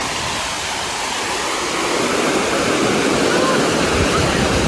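Sea surf breaking and washing up the sandy shore, a steady rush of water that grows louder about two seconds in.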